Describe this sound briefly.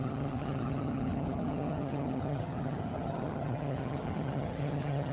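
A motor vehicle's engine running close by over street traffic.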